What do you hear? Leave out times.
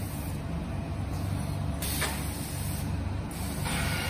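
Vertical powder packing machine running.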